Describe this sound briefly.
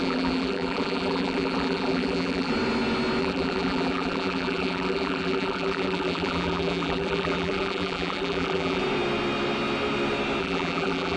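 Small drone's electric motors and propellers whining steadily close to the microphone.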